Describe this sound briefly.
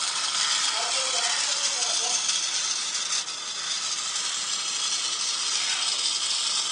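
Small electric motor of a solar-powered toy airboat spinning its plastic propeller: a steady, high-pitched whirring buzz.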